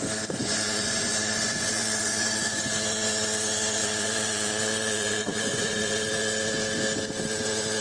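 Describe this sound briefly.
Belarus 820 tractor's four-cylinder diesel engine running steadily under load while towing a 7-tonne tanker across a field. Heard from inside the cab.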